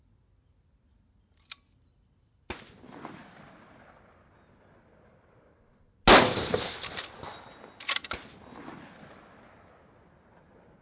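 A rifle shot about six seconds in, the loudest sound, echoing and dying away over a few seconds, followed about two seconds later by a quick cluster of sharp metallic clicks. A quieter sharp bang with its own fading echo comes about two and a half seconds in.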